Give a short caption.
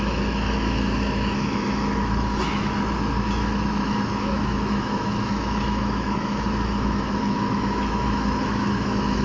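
Volvo EC210D excavator's D5E diesel engine running steadily during a test run.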